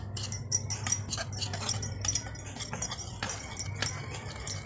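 Metal wire whisk clicking and scraping irregularly against a ceramic bowl while gram flour is stirred with water into a batter, over a low steady hum.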